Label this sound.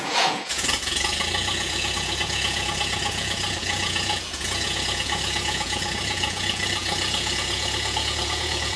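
car engine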